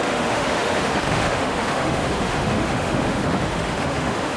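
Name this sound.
helicopter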